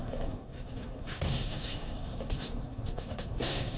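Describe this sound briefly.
Kicks smacking a double-end ball.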